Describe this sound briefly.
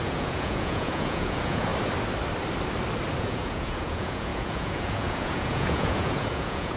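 Heavy ocean surf.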